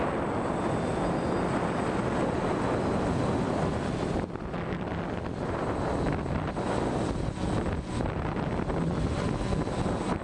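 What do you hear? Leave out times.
Multirotor drone's propellers and motors buzzing steadily, picked up by a camera on the drone itself, with a thin high whine over the noise.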